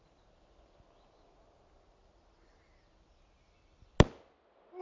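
Plastic PET bottle bomb of water, caustic soda and aluminium foil bursting with a single sharp bang about four seconds in, with a short tail after it. The hydrogen given off by the reaction has built up until the bottle gave way.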